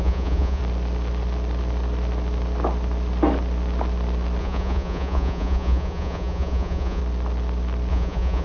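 Steady mains hum and hiss of an old television soundtrack, with a few faint soft knocks, the clearest about three and a half seconds in.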